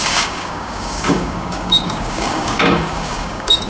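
Elevator door handling and button presses: a loud thump from the glass elevator door just under three seconds in, and two short high beeps with clicks from the push buttons, one before it and one after.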